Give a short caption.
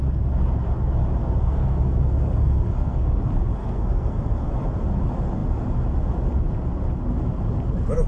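Steady low rumble of a car driving on the road, engine and tyre noise heard from inside the cabin.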